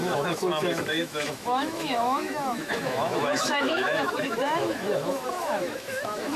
Rubikiai, Lithuania, russian tourists
drunken roussian tourists at the lake